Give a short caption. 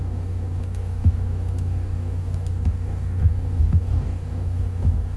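Scattered computer keyboard and mouse clicks, with a few soft key thumps, over a steady low hum.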